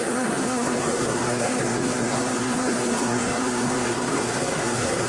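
Electric motor driving a generator through a belt and clutch, running steadily at about 1800 RPM: an even whir with a steady hum.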